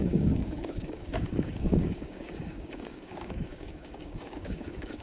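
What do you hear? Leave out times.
Mountain bike rolling fast down a dirt trail: a steady rumble of tyres on dirt, with scattered clicks and rattles from the bike.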